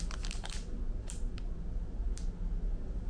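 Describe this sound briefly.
Clear plastic wrapping of a disposable toothbrush-and-toothpaste set crinkling as it is handled, in short scattered crackles, over a steady low hum.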